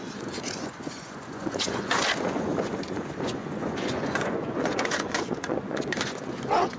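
Skateboard wheels rolling on an asphalt path with a continuous rumble, broken by several sharp clacks of the board being popped and hitting the pavement during flip-trick attempts, one of which leaves the board upside down.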